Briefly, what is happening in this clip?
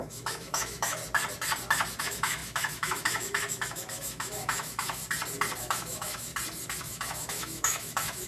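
Felt-tip marker rubbing on paper in quick back-and-forth strokes as an area is coloured in, with a few short pauses.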